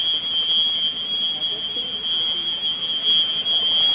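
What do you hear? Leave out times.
Hispano HA-220 Super Saeta's jet engines in flight: a rushing jet noise with a high whine falling slowly in pitch.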